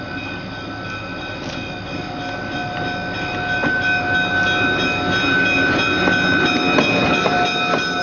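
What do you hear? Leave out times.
A train horn sounds in steady blasts.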